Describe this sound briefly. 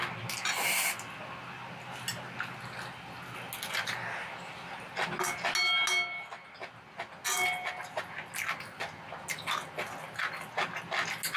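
Close-miked eating sounds: a metal spoon and chopsticks scraping and clicking against a griddle pan, with chewing.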